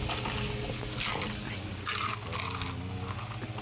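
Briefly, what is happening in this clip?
Rummaging for pushpins: scattered light clicks and short rustles of small objects being handled, over a low steady hum.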